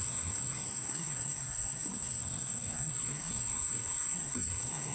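Insect chorus in the forest: a steady high-pitched whine, unbroken, over a low rumble.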